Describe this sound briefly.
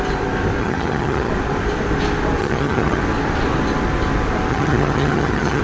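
Nagoya Municipal Subway 3000 series electric train running, heard inside the car.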